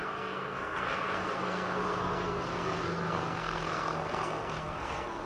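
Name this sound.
light aircraft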